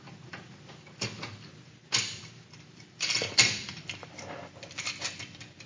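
Small clicks, scrapes and rustles of a duplex electrical outlet being handled while stripped solid copper wires are pushed into its push-in (back-stab) terminal holes. A louder scrape comes about two seconds in and a cluster of louder scrapes a little after three seconds.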